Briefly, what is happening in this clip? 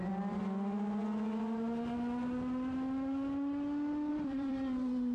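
A Legend race car's Yamaha four-cylinder motorcycle engine, heard loud from inside the cockpit.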